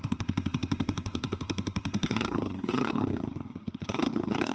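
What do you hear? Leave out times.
An RPS Condor 150cc single-cylinder motorcycle idling through its aftermarket exhaust with a steady, even pulse.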